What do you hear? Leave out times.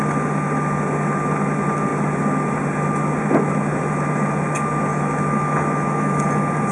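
Cabin noise of an Airbus A320 taxiing with its engines at idle.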